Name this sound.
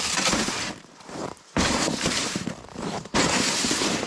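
footsteps in snow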